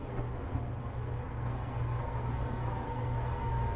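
Steady low hum with an even hiss and a faint thin whine: kitchen background noise, with no splash or sizzle standing out.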